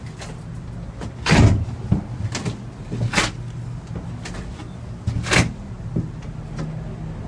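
A series of sharp knocks and clacks, irregularly spaced. The loudest comes a little under one and a half seconds in and the others are spread over the next five seconds. A faint low hum runs steadily underneath.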